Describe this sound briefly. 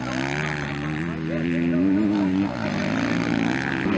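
Several motocross bike engines running hard, their pitch rising and falling as the riders work the throttle through the corners.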